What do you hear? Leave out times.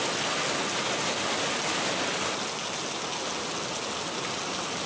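Heavy downpour pouring and splashing onto a flooded paved street, a dense steady hiss of rain.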